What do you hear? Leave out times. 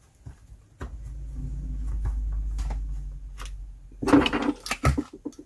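Screwdriver and hands working on the plastic housing of a steam iron: scattered small clicks and taps.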